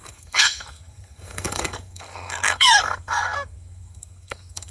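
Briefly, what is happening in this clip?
Green parakeets calling at a nest hole.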